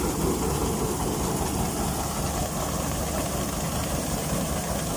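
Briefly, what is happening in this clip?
Preet 949 combine harvester's four-cylinder engine and grain unloading auger running steadily.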